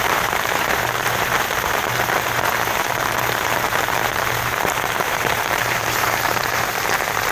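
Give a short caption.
Rain falling onto shallow standing water in a flooded rice field.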